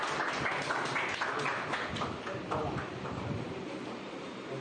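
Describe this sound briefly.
A small group of people clapping.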